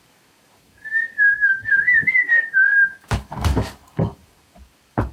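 A person whistles a short, wavering tune for about two seconds. Then a ball is kicked and thuds against things, and near the end it bounces on the floor, the bounces coming quicker and quicker as it settles.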